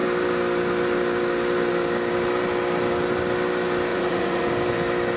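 Motorboat engine running at a steady speed while the boat is underway, a constant hum with an even rush of noise over it.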